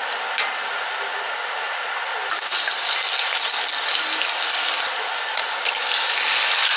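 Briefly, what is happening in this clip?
Butter sizzling in a saucepan while a wooden spoon stirs it, the spoon knocking against the pan now and then.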